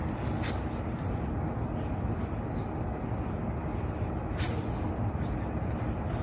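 Steady low rushing noise, with a couple of faint clicks about one second and four and a half seconds in.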